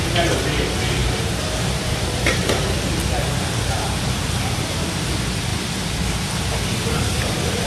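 Restaurant room noise: a steady hum with faint background chatter and a few light clicks, typical of tongs and utensils at a buffet.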